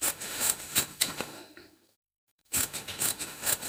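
Large steel tailor's shears cutting through folded cotton fabric: faint, crisp snipping in two runs, with a pause of about a second in the middle.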